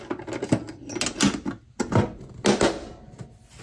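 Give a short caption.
Stanley Classic steel lunch box being packed and shut: gear knocking against the metal box.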